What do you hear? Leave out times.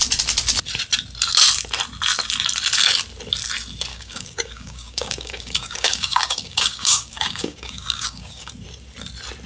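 Crisp, close-miked crunching and chewing of flying saucer candy, a brittle wafer-shell disc.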